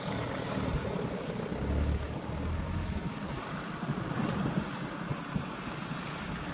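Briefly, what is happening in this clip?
Diesel engine of an overloaded Isuzu Elf dump truck running steadily as it drives by on a dirt track.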